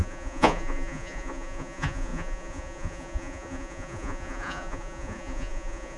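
Steady electrical hum picked up by a webcam microphone, with a few sharp knocks and thumps on top, the loudest one under a second in.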